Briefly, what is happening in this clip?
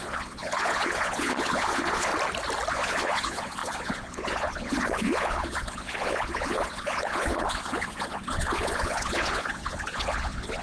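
Small wind-driven waves lapping and splashing at the water's edge: a soft, uneven wash of little slaps and trickles, with a faint low rumble underneath.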